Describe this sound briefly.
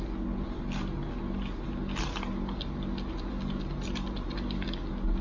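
Scattered small clicks and taps, a few louder than the rest, over a steady low electrical hum.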